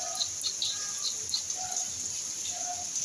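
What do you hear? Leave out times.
Steady rain hiss with scattered short, high chirps over it.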